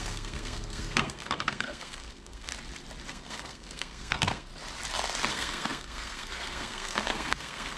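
Plastic bubble-wrap packaging crinkling and rustling as it is pulled and torn open by hand, with sharper crackles about half a second in and again about halfway through.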